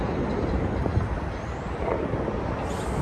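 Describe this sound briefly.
Steady low rumble of an elevated subway train on the 6 line.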